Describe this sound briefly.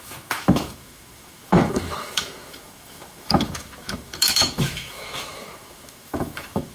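Metal hand tools clicking and clanking on the flywheel of a KTM 65 two-stroke engine: a ratchet wrench working the flywheel nut while locking pliers hold the flywheel.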